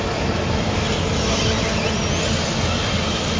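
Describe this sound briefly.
Farm machinery running steadily: the diesel drone of a stationary forage baler-wrapper and its conveyor as chopped grass is tipped into its hopper from a silage trailer.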